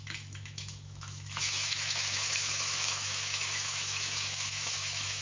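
Raw liver pieces going into hot oil in an iron kadai with curry leaves. A few crackles come first, then about a second and a half in a loud, steady sizzle starts as the wet liver hits the oil.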